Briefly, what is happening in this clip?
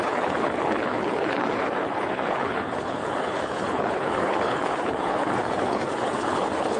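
Steady rushing and rumbling of a vehicle moving along a gravel road, with wind on the microphone.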